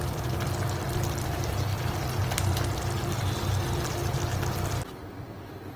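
Beef pares braising liquid bubbling at a simmer in the pot, with small pops over a steady low hum. It cuts off about four and a half seconds in, leaving only a faint hiss.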